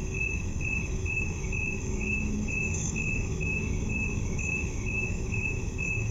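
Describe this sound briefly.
Cricket chirping, slowed to half speed.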